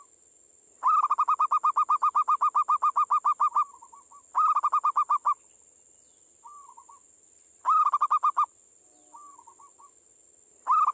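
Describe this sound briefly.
Zebra dove (perkutut) calling.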